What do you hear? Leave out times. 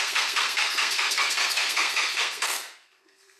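Honda FourTrax 300 ATV's single-cylinder engine being cranked on its electric starter with starting fluid.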